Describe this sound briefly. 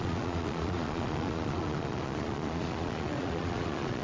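Ocean surf washing in on the shore, a steady rush of noise that swells slightly now and then.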